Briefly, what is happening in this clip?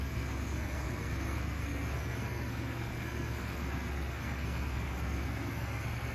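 1959 Ford Skyliner's V8 idling steadily, a constant low hum, while the retractable hardtop's electric mechanism works to raise the roof out of the open deck.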